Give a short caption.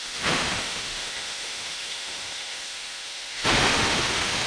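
Pieces of pangas fish sizzling in hot oil in a pan.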